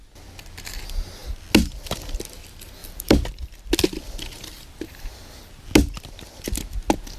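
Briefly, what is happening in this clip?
Gransfors Bruks carpenter's axe chopping into a fallen log, a dozen or more sharp chops.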